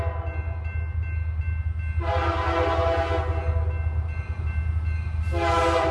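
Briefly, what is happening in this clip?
A diesel freight locomotive's multi-note air horn sounds about six blasts of varying length as the train approaches a grade crossing, the standard warning for the crossing.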